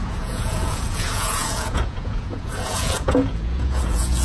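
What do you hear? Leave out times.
A draw knife scraping the outer bark off a lime log in two long rasping strokes.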